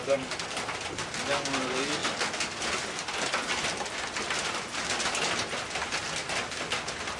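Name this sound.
pigeon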